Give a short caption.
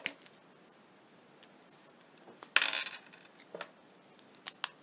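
Plastic housing of an LED light bulb being pried apart with a metal tool: sharp plastic clicks and short cracking snaps.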